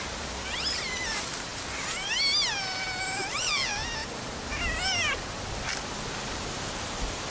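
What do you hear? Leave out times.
An animal calling.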